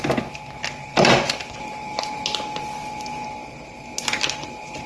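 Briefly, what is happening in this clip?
Plastic food wrapper rustling and crinkling with scattered clicks as cream cheese is squeezed out of it into a stainless-steel mixer bowl.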